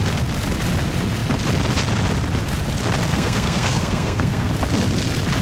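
Battle din of massed musket and cannon fire: a loud, continuous deep rumble with sharp individual shots going off through it.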